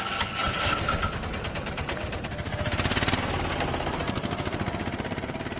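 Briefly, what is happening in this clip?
A small motor runs steadily.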